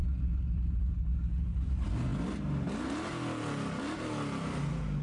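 V8 truck engine on Holley Sniper fuel injection, exhaust cutouts open, idling with a deep rumble and then revved up and down a couple of times from about one and a half seconds in, settling back to idle near the end.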